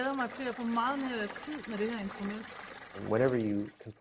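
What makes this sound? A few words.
water jet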